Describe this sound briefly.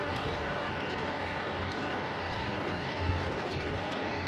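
Fendt 718 Vario tractor's diesel engine running steadily under load while it works a Maschio seedbed implement, with a steady hum and several held whining tones over it.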